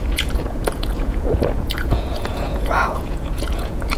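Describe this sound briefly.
A person chewing and eating up close to the microphone, with irregular clicks and smacks of the mouth over a low steady hum.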